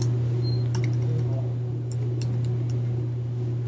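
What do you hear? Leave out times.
Scattered, faint clicks of a computer keyboard and mouse as text is typed and selected, over a steady low electrical hum.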